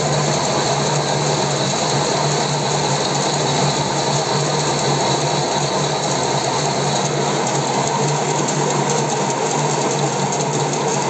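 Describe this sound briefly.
Metal lathe running steadily, its chuck spinning a hydraulic cylinder rod end, with a constant low hum under an even mechanical whir. It starts abruptly a moment in.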